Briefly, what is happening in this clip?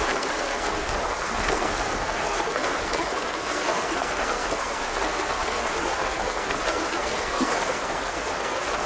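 Shallow, rocky river running over cobbles in a riffle, heard close to the water: a steady, even rush of water.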